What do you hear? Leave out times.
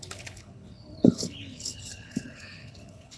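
Clinks and knocks of metal cooking utensils as an iron kadhai (wok) is emptied and set back on a clay wood-fired stove.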